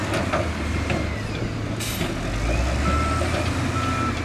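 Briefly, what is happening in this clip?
Diesel engine of heavy construction equipment running and working under changing load.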